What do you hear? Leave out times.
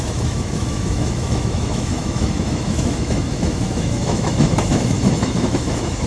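A diesel locomotive pulls a passenger train out past the listener.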